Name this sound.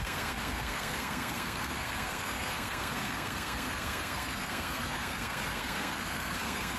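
rain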